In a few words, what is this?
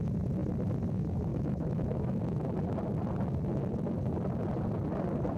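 rumble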